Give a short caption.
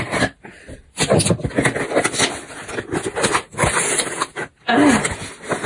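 USPS Priority Mail cardboard box and its paper being torn and cut open by hand, in irregular bursts of ripping and rustling with short pauses.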